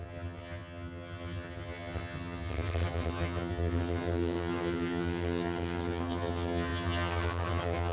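CV-22B Osprey tiltrotor making a low, close pass with its nacelles tilting toward helicopter mode. Its two Rolls-Royce AE 1107C turboshafts and huge proprotors make a deep, throbbing drone that swells to its loudest about halfway through, then eases slightly.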